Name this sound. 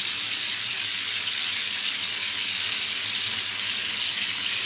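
frying chicken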